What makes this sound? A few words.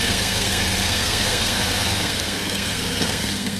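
sewing machine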